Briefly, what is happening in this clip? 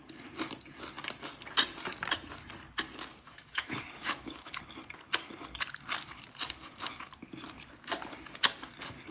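Close-up mouth sounds of eating fish and rice by hand: wet chewing and lip smacking, an irregular run of sharp clicks.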